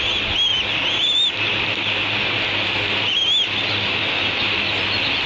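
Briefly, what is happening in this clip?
Dense, overlapping high-pitched bird chirping that goes on without a break.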